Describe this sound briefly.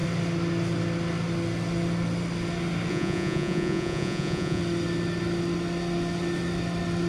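Heavy farm machinery running steadily at working speed: a constant engine drone with a strong low pitched hum.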